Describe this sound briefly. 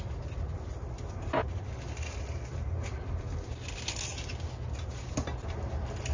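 Vegetable peeler scraping the skin off sweet potatoes in short, irregular strokes, with a few sharper knocks as the peeler and peelings hit the stainless steel sink.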